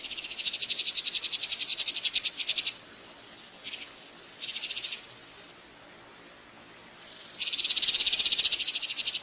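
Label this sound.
buzzing trill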